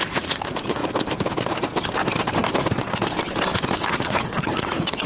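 Close-miked eating sounds: chewing with wet mouth clicks and small crunches, irregular, several a second.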